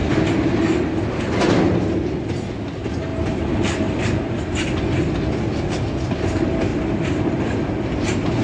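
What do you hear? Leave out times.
Loaded freight hopper wagons rolling past close by: a continuous heavy rumble of steel wheels on rail, with repeated clacks over the rail joints and a faint ringing tone that comes and goes.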